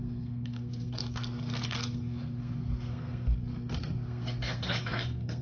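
Hot Wheels die-cast toy cars being handled and pushed along, with scattered small clicks, clinks and rustles, over a steady low hum. A single low thump comes a little under three and a half seconds in.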